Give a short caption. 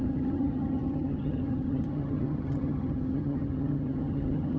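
Cabin noise of an Airbus A319 airliner heard from a window seat over the wing during descent: a steady rumble of jet engines and airflow with a steady hum tone.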